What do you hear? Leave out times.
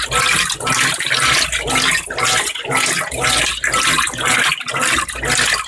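Brastemp BWG12 top-load washing machine agitating a load of jeans in water: rhythmic sloshing and swishing as the wash action reverses back and forth, over a low motor hum that comes and goes.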